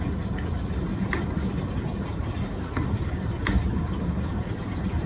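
A few sharp computer mouse clicks, four spread over several seconds with the second and fourth loudest, over a steady low background hum.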